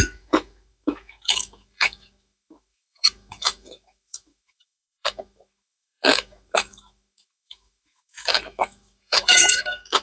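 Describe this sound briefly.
Close-miked eating sounds: chewing and crunching of food in irregular clusters of wet clicks, separated by short silences.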